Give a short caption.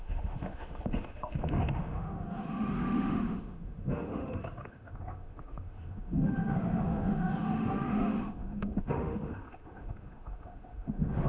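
Scuba diver breathing through a regulator underwater.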